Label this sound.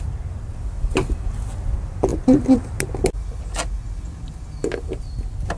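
clicks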